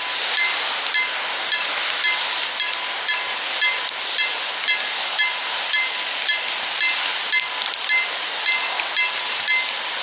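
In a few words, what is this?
crossing bell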